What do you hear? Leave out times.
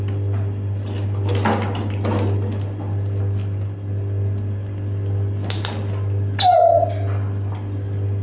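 A lory moving about its wire cage: scattered clicks, knocks and clinks as it climbs the bars and knocks against plastic ball toys and wooden perches.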